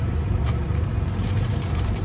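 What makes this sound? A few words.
plastic packet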